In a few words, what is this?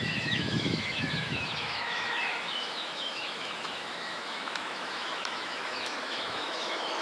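birds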